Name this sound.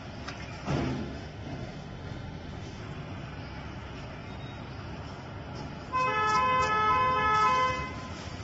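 vehicle horn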